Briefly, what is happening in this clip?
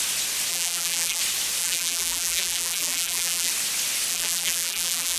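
Steady rain falling: a dense, even hiss scattered with many small drop ticks, unchanging throughout.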